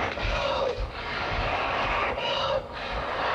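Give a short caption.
A person blowing hard through pursed lips onto wet acrylic pouring paint, pushing it outward into a bloom. About six long rushing breaths follow one another, each ended by a quick gasping inhale.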